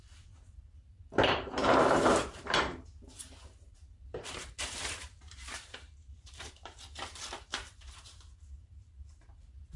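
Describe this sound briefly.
Paper and craft materials being handled: scattered light rustles, clicks and small knocks.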